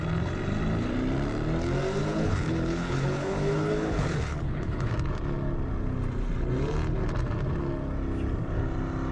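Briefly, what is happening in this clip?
Lamborghini Urus Esteso's twin-turbo V8 through a Novitec sports exhaust, pulling hard under acceleration. The revs climb and drop back again and again through the gear changes.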